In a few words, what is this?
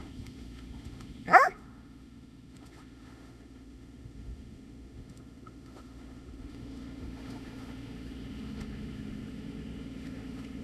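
water splash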